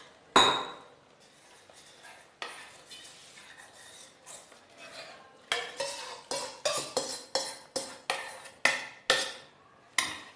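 Steel spoon scraping and tapping inside a stainless-steel bowl held over a kadhai. A single ringing metal clink comes about half a second in, then scraping. From about halfway through there is a quick run of about a dozen sharp taps, roughly three a second.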